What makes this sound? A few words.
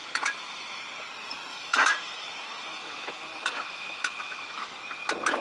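gas stove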